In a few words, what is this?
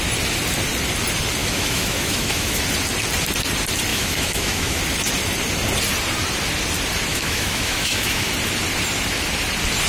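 rain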